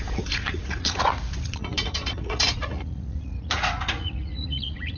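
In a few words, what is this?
clinking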